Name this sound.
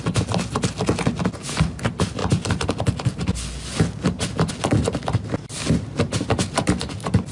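slime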